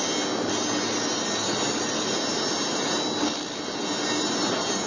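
Steady industrial machinery din in a railway wheel forging shop: a constant hissing noise with a steady low hum underneath, easing slightly about three and a half seconds in.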